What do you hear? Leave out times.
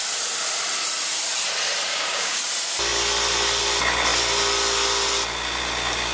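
Ringing hammer blows on red-hot steel, struck in quick runs of several blows with pauses between.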